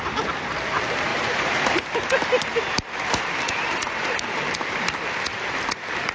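Large audience applauding a joke. Individual sharp claps close to the microphone stand out at a steady rate from about one and a half seconds in, as the applause thins.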